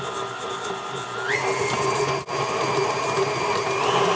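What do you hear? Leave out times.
Electric stand mixer motor running, its flat beater creaming butter and sugar.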